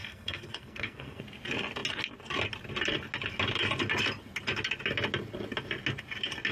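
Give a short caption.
Dense, irregular underwater crackling: a continuous scatter of sharp clicks and ticks that swells and fades in clusters.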